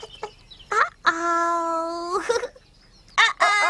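A Teletubby's high voice making short chirpy syllables, then two long held vocal sounds of about a second each.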